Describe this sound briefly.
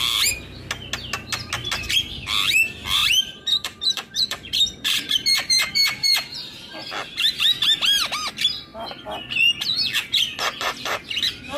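Caged Javan myna singing at full tilt.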